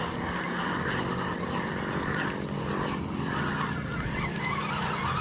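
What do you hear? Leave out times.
Insects droning steadily at a high pitch.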